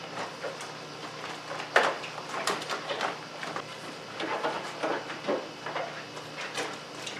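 A damp chamois being wiped over a truck's wet paint and chrome, making irregular rubbing and squeaking strokes.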